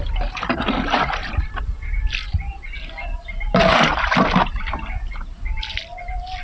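Dissolved fertilizer solution sloshing in a plastic bucket and splashing onto the dry soil as it is scooped out and poured at the base of each eggplant plant, in several separate splashes, the loudest about four seconds in.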